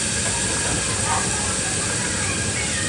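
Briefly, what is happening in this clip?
Diced calabresa sausage and chopped onion sizzling in hot oil in a pressure cooker pot, a steady frying hiss as the sausage is sautéed.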